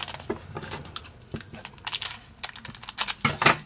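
Thin clear plastic bag crinkling and crackling as fingers work it open around a small toy figurine, in irregular short bursts, loudest about three and a half seconds in.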